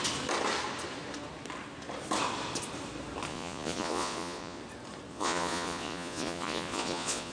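Tennis rally: balls struck by rackets back and forth, each hit a sharp pop that echoes in the large indoor tennis hall, with ball bounces and footfalls between the hits and a quick run of smaller knocks near the end.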